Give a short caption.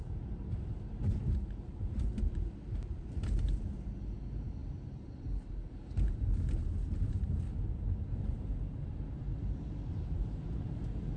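Road noise heard from inside a moving car's cabin: a steady low rumble of the car driving on a wet street, with scattered short knocks and thumps.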